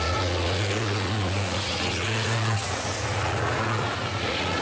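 Race trucks' diesel engines running hard as MAN trucks pass through a corner: a steady, deep engine note with a broad rushing noise over it.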